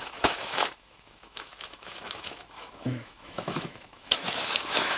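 Packaging rustling and crinkling as a lamp is pulled out of its wrapping, in scattered crackles that grow busier in the last second.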